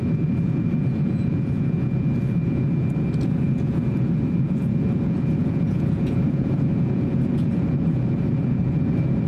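Steady cabin noise of an Airbus A350-900 on approach, heard beside its Rolls-Royce Trent XWB engine: a deep rumble of airflow and engine with a steady hum and a faint high whine running through it.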